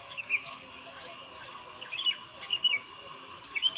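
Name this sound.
birds and insects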